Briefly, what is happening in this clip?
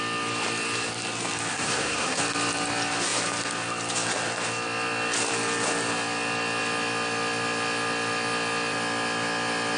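Electric air compressor running with a steady buzzing hum.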